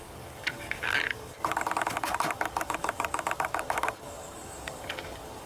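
Cowbell clanking in a rapid run for about two and a half seconds, starting about one and a half seconds in, the clapper strokes coming in quick succession over a steady ringing tone.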